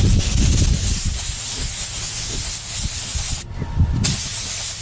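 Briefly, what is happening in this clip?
Compressed-air paint spray gun spraying thinned latex house paint.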